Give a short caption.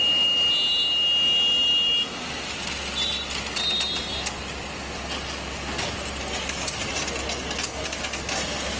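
Engine of a mobile crane running steadily as it lifts a load onto a truck.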